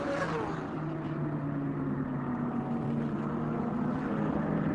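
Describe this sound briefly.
Racing superbike engines revving hard as the bikes pass, the pitch climbing through each gear and dropping back at the shifts, over and over.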